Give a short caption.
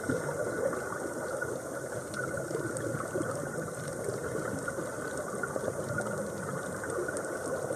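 Underwater sound of scuba divers: a steady churn of bubbling from their exhaled regulator air, with a fine crackle throughout.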